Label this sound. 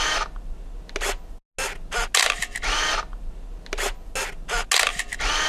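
camera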